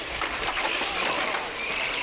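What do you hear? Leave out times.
Electric front-wheel-drive RC touring cars racing: a high-pitched motor whine rising and falling.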